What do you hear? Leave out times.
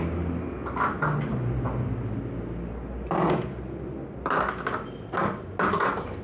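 A series of separate knocks and clinks of kitchen utensils, pots and containers being handled.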